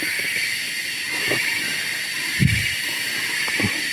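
Steady high-pitched hiss of a forest insect chorus, with one brief soft knock about two and a half seconds in.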